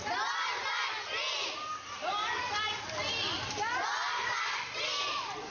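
A group of children shouting slogans together in chorus, one shout after another about a second apart.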